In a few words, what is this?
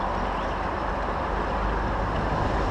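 river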